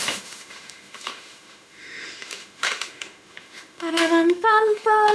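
Cloth rustling and a few light clicks as a riding helmet is worked out of its black fabric bag. Near the end, a woman's voice hums or sings three held notes, the first low and the next two higher, like a little fanfare.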